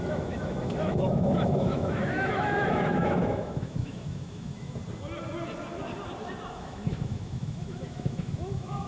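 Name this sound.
shouting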